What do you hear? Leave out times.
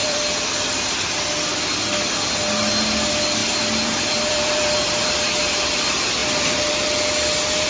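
Car wash machinery running steadily: a motor's constant whine over loud rushing noise.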